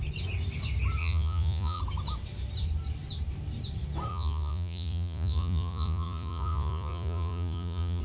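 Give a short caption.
Birds calling in a zebra dove (perkutut) aviary.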